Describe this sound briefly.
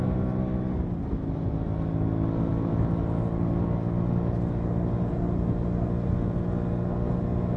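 Onboard sound of an Aprilia Tuono 660's parallel-twin engine under way. Its pitch climbs under throttle and falls away several times as the bike rolls off and pulls again.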